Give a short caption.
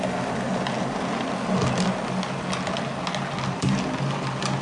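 A model railway train running on its track: a steady electric-motor hum with irregular light clicking of wheels over rail joints and points.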